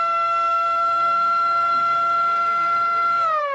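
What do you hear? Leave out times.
Small electric motor-driven air-raid-style siren with a flared aluminium horn.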